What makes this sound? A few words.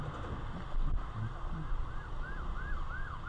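siren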